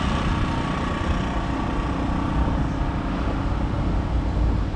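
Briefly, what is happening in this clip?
Street traffic: a steady drone of vehicles on the adjacent street.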